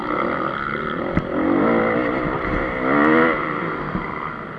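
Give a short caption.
2014 Honda CRF 250 dirt bike's single-cylinder four-stroke engine, heard onboard, revving hard and repeatedly rising and falling in pitch as the rider accelerates, shifts and backs off around the track.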